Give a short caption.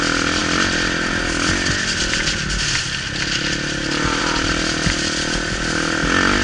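Enduro motorcycle engine running under way, its revs rising and falling again and again as it rides over loose beach pebbles.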